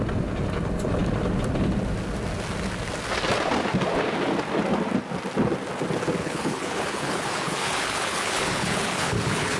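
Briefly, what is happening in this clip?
Heavy rain falling with thunder rumbling.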